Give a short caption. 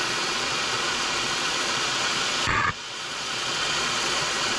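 Steady rush of jet engine and airflow noise inside the cockpit of a MiG-29 in flight, from its twin RD-33 turbofans.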